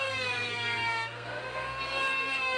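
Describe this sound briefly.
Electric hand planer running continuously as it shaves a solid wood door frame. Its steady whine dips and rises slightly in pitch with each pass as the cutter takes load.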